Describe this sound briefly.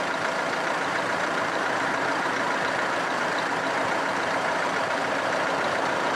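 Railway level crossing bells ringing continuously in very rapid strokes, several bells sounding together.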